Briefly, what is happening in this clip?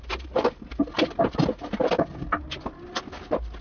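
Irregular clanks, knocks and scrapes of metal parts, tools and gear being handled, set down and shifted about.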